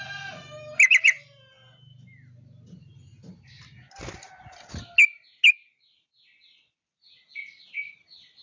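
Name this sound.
bulbul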